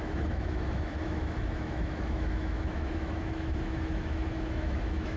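Steady outdoor city background noise: a constant low rumble and hiss with a faint unchanging hum, and no distinct events.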